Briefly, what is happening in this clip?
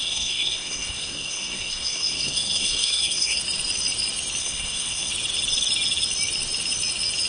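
Night insects chirping in several overlapping layers.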